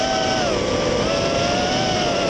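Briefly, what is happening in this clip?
FPV quadcopter's motors and propellers whining.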